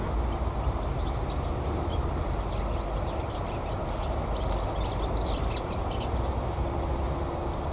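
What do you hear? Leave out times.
Outdoor ambience: a steady low rumble of wind on the microphone.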